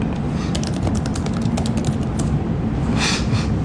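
Typing on a keyboard: a quick run of key clicks, followed by a short, louder rustle near the end.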